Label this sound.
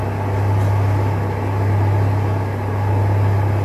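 heater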